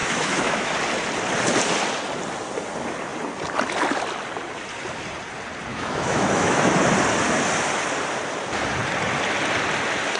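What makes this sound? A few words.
ocean waves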